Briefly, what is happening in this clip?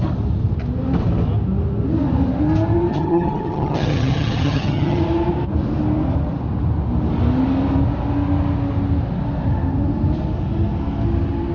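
Drift car's engine revving up and down.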